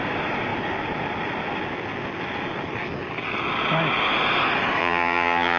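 Handheld radio receiver hissing with open static while tuned to the ISS crossband repeater's downlink. The hiss grows brighter and a little louder about halfway through.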